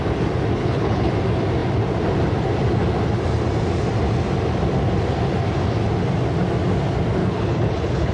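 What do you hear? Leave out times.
Norfolk Southern intermodal freight train with trailers on flatcars rolling across a steel trestle, making a steady low rumble.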